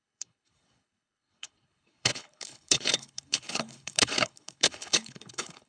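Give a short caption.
Steel pry bar scraping and jabbing into a bank of packed clay and gravel, with quick runs of crunching scrapes and small stones cracking loose while crystals are dug out of the vein.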